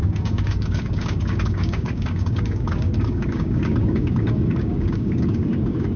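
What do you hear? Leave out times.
Cabin noise of a Boeing 737-800 rolling out on the runway just after touchdown, ground spoilers up.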